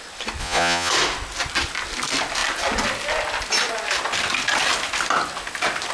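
Paintball markers firing inside a concrete building, heard as irregular sharp cracks and knocks with a short room echo. The loudest crack comes about a second in, and another stands out near the end.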